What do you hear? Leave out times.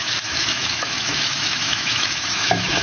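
Marinated pork ribs sizzling in hot butter in a frying pan as pieces are laid in one after another.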